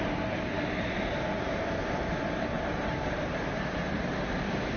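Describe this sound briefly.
Two WAG-7 electric freight locomotives passing close by at the head of a heavily loaded freight train, running with a loud, steady hum over the rumble of the wheels.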